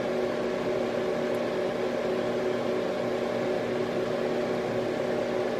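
Steady machine hum with several unchanging low tones over a faint hiss.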